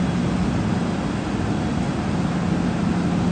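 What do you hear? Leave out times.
Stationary Amtrak passenger train idling at the platform: a steady mechanical hum.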